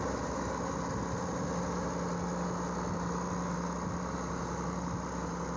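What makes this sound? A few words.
tractor engine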